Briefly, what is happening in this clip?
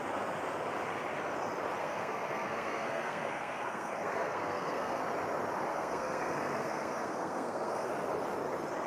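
Handheld gas torch burning steadily with a rushing flame, played over freshly poured epoxy to bring out its veins and pop surface bubbles.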